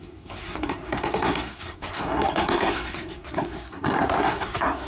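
Pages of a large picture book being turned and handled, the paper rustling and scraping in three short spells.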